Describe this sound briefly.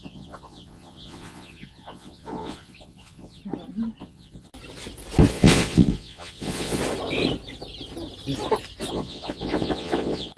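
Chickens clucking.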